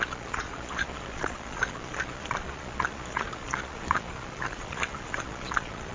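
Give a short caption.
Puma lapping water from a small pond.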